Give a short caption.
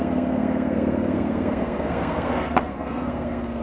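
Kawasaki VN900 cruiser's V-twin engine running while riding.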